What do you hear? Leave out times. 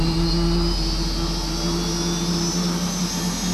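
Bell UH-1 Huey helicopter running on the ground with its rotors turning: a steady turbine hum, a whine that climbs slowly in pitch, and the low beat of the main rotor.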